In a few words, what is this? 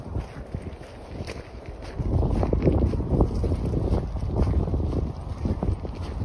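wind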